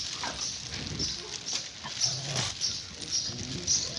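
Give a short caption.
Street dogs whimpering and giving short yips as they circle and sniff each other.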